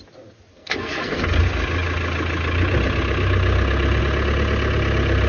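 Open safari game-drive vehicle's engine starting about half a second in, then running steadily with a low hum.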